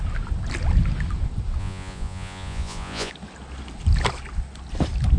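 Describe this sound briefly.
Small boat being moved through shallow bog water.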